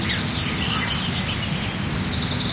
20210625.summer.twilight
Peaceful nature ambiance in a forested, rural area in N Spain, with many birds calling, crickets chirping, and some occasional bee buzzing. Recorded near Perapertú (Palencia Province, N Spain) using a matched Stereo Pair (Clippy XLR, by FEL Communications Ltd) into Sound Devices Mixpre-3.